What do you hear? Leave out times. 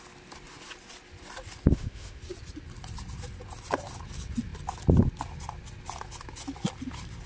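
Hands rubbing, bending and scraping corrugated cardboard pieces along their scored lines.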